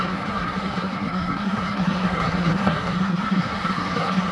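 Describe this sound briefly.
Steady noise of a car driving, heard from inside: engine and road noise with a low hum.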